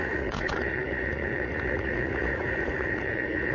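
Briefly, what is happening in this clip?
Riding noise from a road bicycle on tarmac, heard through a camera mounted on the bike: steady tyre and wind rush with a continuous high buzz, broken by scattered sharp knocks from bumps in the road surface.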